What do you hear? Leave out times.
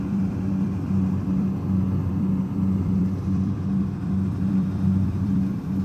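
Kubota DC-60 combine harvester's diesel engine running steadily under load as it cuts rice, a constant low drone.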